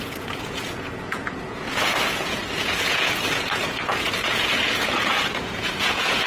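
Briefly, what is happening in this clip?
Homemade granola being scooped by a gloved hand into a plastic zipper bag: crinkling plastic of the glove and bag, with dry granola clusters crunching and rattling, in irregular bursts.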